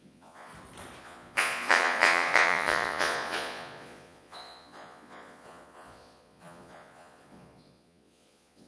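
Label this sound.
applause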